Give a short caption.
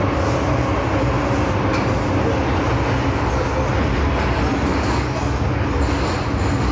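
Hong Kong MTR M-train electric multiple unit running at speed, heard inside the carriage: a steady loud rumble of wheels on rail with several steady humming tones from the running gear.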